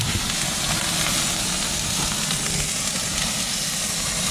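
Butter-basted lobster tails sizzling on a gas grill, the butter dripping into the flames: a steady hiss with scattered small crackles.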